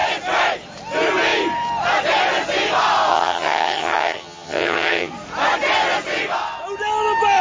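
A crowd of football fans shouting and cheering in celebration of a win, many voices yelling over each other, with a long held yell rising out of it about a second in and again near the end.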